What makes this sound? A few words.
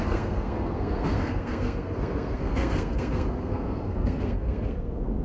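street ambience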